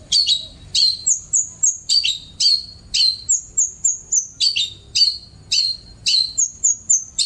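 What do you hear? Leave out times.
A caged songbird singing loudly without a break.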